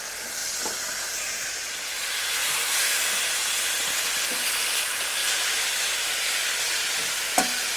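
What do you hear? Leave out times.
Bacon and eggs sizzling in a frying pan.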